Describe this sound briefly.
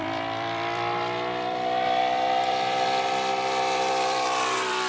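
Kolm IL 155 engine with a muffler, driving a three-blade propeller on a large RC Spitfire model in flight.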